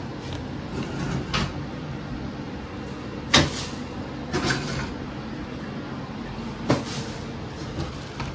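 A stainless mesh sieve knocking and tapping against a plastic tub while blended coconut is strained for coconut milk: about five short, separate knocks, the loudest about three and a half seconds in.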